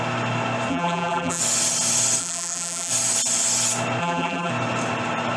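Metal lathe running with a steady motor hum. From about a second and a half to four seconds in, a hissing scrape as a high-speed steel threading tool takes a light pass on the spinning stainless steel barrel shank, a scratch cut to check the thread pitch.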